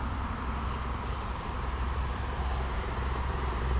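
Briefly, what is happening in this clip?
Mercedes-Benz C 220 d's 2.0-litre four-cylinder diesel and its tyres on the road while driving.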